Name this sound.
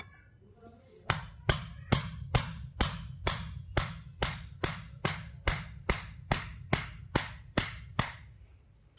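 hammer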